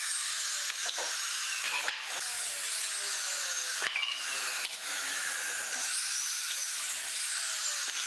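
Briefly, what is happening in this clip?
Ryobi sliding miter saw cutting wooden boards, its blade making falling whines as it winds down between cuts.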